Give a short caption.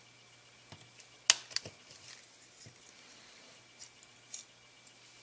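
Small plastic clicks and snaps as the front cover of a Panasonic Lumix ZS19 compact camera is prised off its body, its clips letting go.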